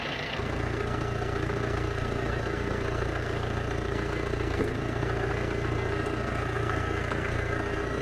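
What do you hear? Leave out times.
Tractor engine idling steadily.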